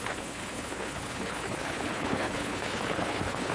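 Steady hiss with faint scattered clicks and crackles, growing slightly louder toward the end: the background noise of an old film soundtrack.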